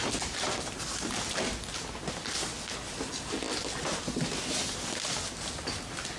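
Large cardboard TV box being hauled out and lifted upright: a run of irregular cardboard scrapes and rubs with light knocks.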